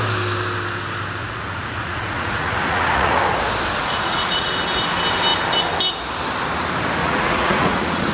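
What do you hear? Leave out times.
A convoy of cars driving past one after another.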